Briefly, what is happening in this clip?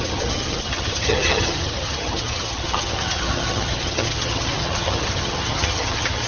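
Chicken pieces sizzling on a hot flat-top griddle: a steady, even hiss over a low hum.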